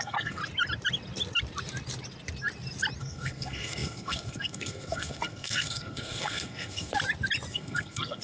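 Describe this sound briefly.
Grey francolin giving soft clucks and short chirps.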